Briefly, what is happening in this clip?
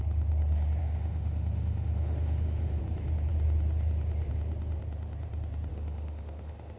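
Wind buffeting the microphone.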